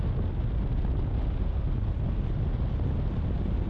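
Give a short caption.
Steady road noise of a car travelling on a wet expressway, its tyres hissing on the rain-soaked surface, with wind buffeting the microphone into a deep, unbroken rush.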